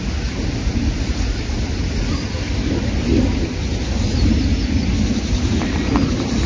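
Summer outdoor ambience: a very high chirping that pulses about twice a second, a steady low rumble underneath, and a faint bird chirp about halfway through.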